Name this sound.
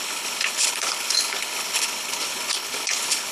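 plastic model parts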